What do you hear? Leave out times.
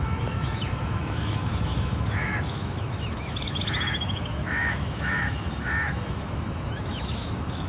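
Rose-ringed parakeets calling in a tree: shrill, harsh screeches, often in quick runs of three or four, mixed with other chirps, over a steady low rumble.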